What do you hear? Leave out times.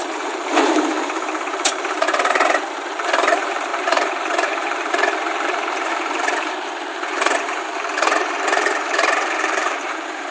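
Diesel engines of a Swaraj tractor and a JCB 3DX backhoe loader running, with irregular knocks and rattles from the machines working as the trolley is loaded with soil.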